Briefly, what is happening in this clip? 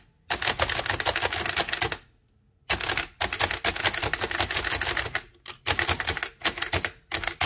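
A 110-year-old Bennett single-element (type-cylinder) typewriter being speed-typed.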